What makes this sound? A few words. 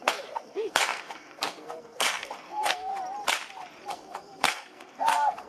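whip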